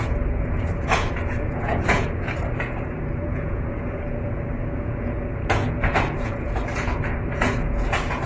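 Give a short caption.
Metal door latch being worked by hand: scattered clicks and rattles in several short clusters, over a steady low background hum.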